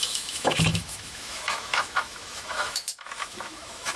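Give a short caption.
Diagonal cutters snipping lengths of insulated wire from spools, with scattered sharp clicks and knocks as the wire, spools and cutters are handled and set down on a wooden bench.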